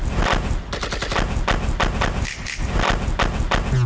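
A loud, rapid, unbroken string of sharp bangs or cracks, many per second, filling the whole stretch.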